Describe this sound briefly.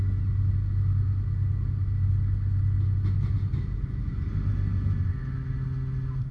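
Enduro motorcycle engine idling steadily.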